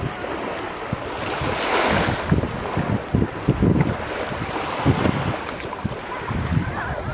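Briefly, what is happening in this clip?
Wind buffeting the microphone in uneven gusts during a dust storm, over small waves washing onto a sandy beach.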